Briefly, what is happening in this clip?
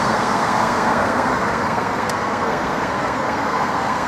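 Jet airliner engines at takeoff: a departing twin-engine jet climbing away with a faint engine tone.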